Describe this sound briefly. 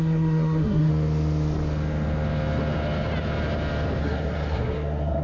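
A mini speedboat's engine running at a steady, unchanging speed.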